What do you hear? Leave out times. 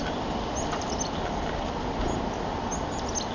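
Chickadees calling: many short, high chirps and call notes on and off, over a steady low background hiss, with a few faint knocks.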